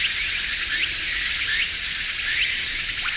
竹25鄉道, Qionglin Township - Evening mountain
sound of birds, Insects sound, Evening mountain, Binaural recordings, Sony PCM D100+ Soundman OKM II
15 September 2017